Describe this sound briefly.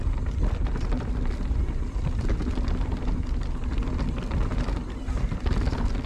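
Mountain bike descending a rough dirt trail: wind rushing over the microphone, tyres crunching over dirt and rocks, and the bike rattling over bumps.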